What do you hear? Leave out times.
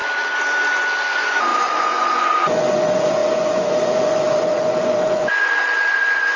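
Drill press running with its bit cutting into wood while a dust-extraction vacuum draws off the chips.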